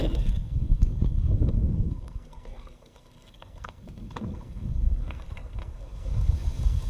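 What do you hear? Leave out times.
Wind gusting on the camera microphone, a low rumble that rises and falls.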